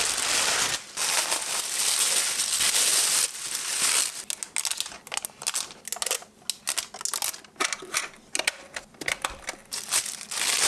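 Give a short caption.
Thin plastic bags crinkling and rustling as they are pulled off and handled.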